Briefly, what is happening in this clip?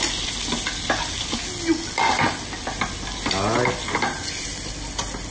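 Flour-dusted bone-in chicken legs sizzling in hot olive oil in a stainless frying pan, with irregular crackling and a few sharper clinks and scrapes of a spoon and fork against the pan as the pieces are moved. The crackle is the sign that the oil is hot enough to brown the flour and skin.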